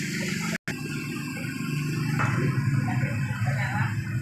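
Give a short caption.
Water splashing steadily into a live-fish holding tank, an even rushing hiss.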